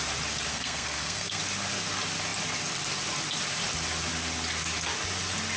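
Corn and shrimp fritters frying in hot oil in a wok: a steady sizzling hiss with a few sharp ticks scattered through it.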